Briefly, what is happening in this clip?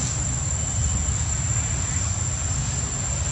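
Insects, crickets or cicadas, giving one steady high-pitched drone over a low steady rumble.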